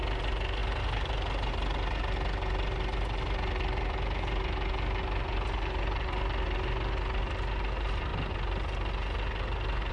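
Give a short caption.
1938 Fordson Model N's 4.4-litre four-cylinder petrol/TVO engine running steadily as the tractor pulls a two-furrow trailed plough.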